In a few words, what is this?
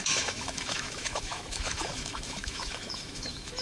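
dog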